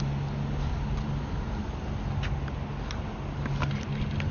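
Steady low engine hum that fades and returns, over an even rushing noise, with a few light ticks scattered through.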